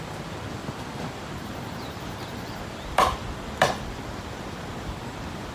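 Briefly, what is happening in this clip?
Split firewood knocking on wood as pieces are set onto a round stacked woodpile.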